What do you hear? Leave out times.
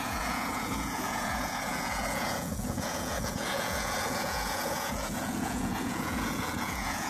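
Butane blowtorch flame running steadily as it sears marinated beef skewers.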